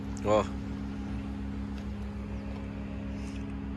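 Caterpillar 236D skid steer loader's diesel engine running steadily: an even low hum with a fast, regular throb beneath it.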